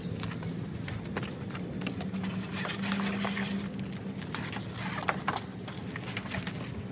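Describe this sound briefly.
Hands working wiring along a truck's frame: irregular clicks and rustles.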